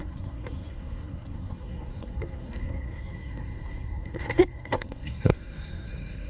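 Handling noise from a 3DR Solo drone held in the hand: a few sharp knocks and rubs about halfway through as a hand grips the drone over its camera, over a steady low rumble. A thin, steady high tone sounds for a moment before the knocks and comes back after them.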